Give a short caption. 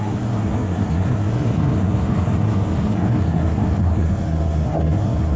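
Steady road noise inside a moving car's cabin on a rain-wet highway: a low rumble of tyres and engine under the hiss of water and rain on the windshield.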